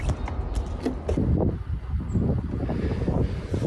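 Uneven low rumble of wind buffeting a phone microphone held out of a Land Rover Defender 110's window, with scattered knocks from the phone being handled against the roof.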